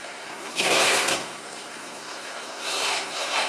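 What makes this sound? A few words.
oven rack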